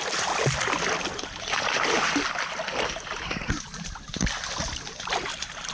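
River water splashing and sloshing as several people wade chest-deep, hauling a seine net through the water, with two sharp knocks a little past the middle.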